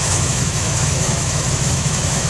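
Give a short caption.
Monster buggy's engine idling steadily.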